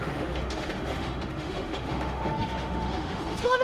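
Fast, steady mechanical clicking and clattering like a ratchet, from the machinery carrying a wrapped present along a conveyor chute. A boy's voice comes in near the end.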